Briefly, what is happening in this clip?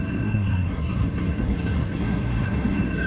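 Freight train of double-stack container cars and trailer flatcars rolling steadily past at close range, with a continuous rumble and scattered clicks of wheels over the rail. A steady high-pitched tone runs throughout.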